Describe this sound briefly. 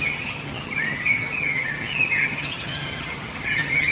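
Many small songbirds chirping and twittering continuously, with a couple of brief high, rapid trills, over a faint steady low background hum.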